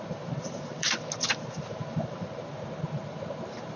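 Glossy magazine pages being handled and turned: a sharp papery crackle about a second in, then two softer ones, and a few faint ticks later.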